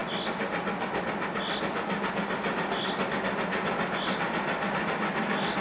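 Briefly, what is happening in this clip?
Steam locomotive approaching while working hard, its exhaust beating rapidly and evenly and growing steadily louder as it nears.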